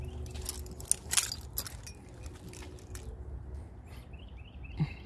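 A Mercury Grand Marquis door being opened: scattered light clicks and handling noises, the sharpest click about a second in, over a low steady background rumble.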